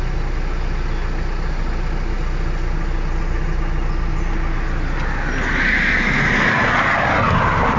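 A vehicle driving past on the road: tyre and engine noise swells from about five and a half seconds in, peaks with a falling pitch, then fades away near the end. Under it runs a steady low rumble.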